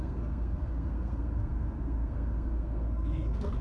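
Steady low rumble of a car driving along the road, engine and tyre noise heard from inside the cabin.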